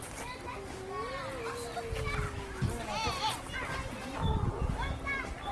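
Children playing in the background, with scattered calls and shouts of children's voices.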